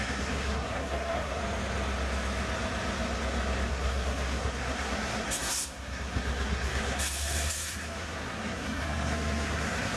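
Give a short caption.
Two EMD GP38-2 diesel-electric freight locomotives approaching and passing at the head of a freight train, their engines a steady low rumble.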